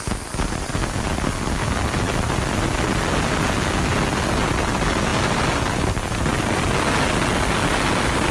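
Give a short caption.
Industrial ultrasonic cleaning tank running: a loud, steady hiss from the agitated cleaning liquid, typical of ultrasonic cavitation.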